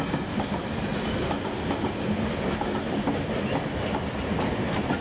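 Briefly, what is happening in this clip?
Diesel-hauled engineering train of ballast wagons passing through at speed.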